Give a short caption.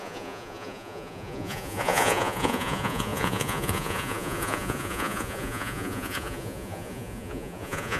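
A metal spoon clinks against the rim of an instant coffee tin a few times.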